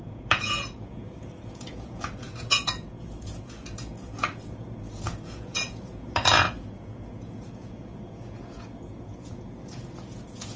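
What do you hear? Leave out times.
Chef's knife slicing crispy fried eggs on a wooden cutting board: irregular clicks and taps of the blade against the board, a few louder chops among them.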